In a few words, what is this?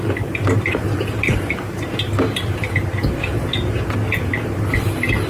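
coffee dripper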